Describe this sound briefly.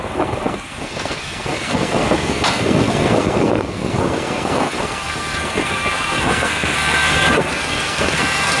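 Kubota 2710HSD compact tractor's four-cylinder diesel engine running as it drives over rough dirt.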